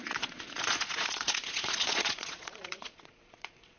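Small plastic zip-lock bags of diamond painting drills crinkling as they are handled and shuffled. The dense crinkling lasts about three seconds, then stops.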